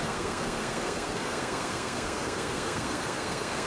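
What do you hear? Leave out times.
Steam locomotive No. 40 hissing loudly and steadily with escaping steam.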